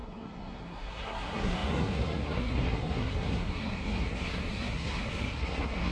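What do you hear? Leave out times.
Tokaido Shinkansen N700-series bullet train passing through the station at speed without stopping: a loud, steady rush of wheels on rail and air.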